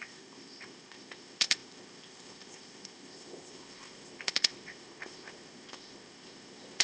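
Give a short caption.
Sharp knocks of bricklaying.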